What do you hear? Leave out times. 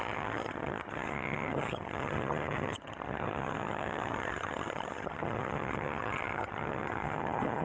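Sea surf washing against the rocky shore, with wind buffeting the microphone.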